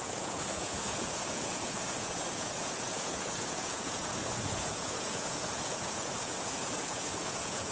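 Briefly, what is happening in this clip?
Heavy jet of water pouring from an irrigation pipe outlet into a concrete tank, a loud steady gushing and splashing.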